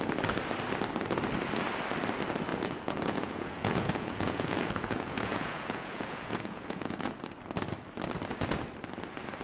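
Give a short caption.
Aerial fireworks display.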